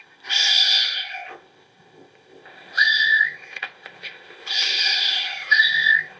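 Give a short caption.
Kittens meowing.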